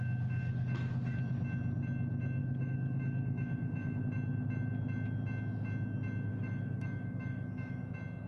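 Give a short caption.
Grade-crossing warning bell ringing steadily in even, rapid strokes as a Union Pacific freight train approaches, over a low rumble.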